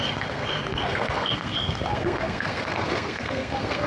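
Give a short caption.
Floodwater running across a submerged road as a steady rushing wash.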